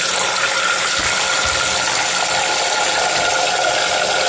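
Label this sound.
water tap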